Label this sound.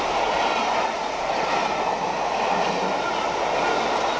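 diesel train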